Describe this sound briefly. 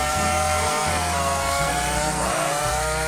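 Two-stroke chainsaw running at high, steady revs while cutting a log.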